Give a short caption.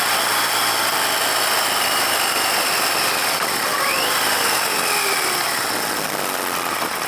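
1982 Yamaha XJ650's air-cooled inline-four engine running under way, its pitch sinking slowly as the bike rolls off.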